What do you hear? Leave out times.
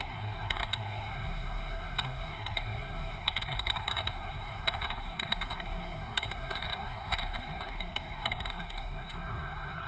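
Ferrari 458 Challenge's V8 engine heard from inside the cabin, running at low revs over a steady rumble and hiss.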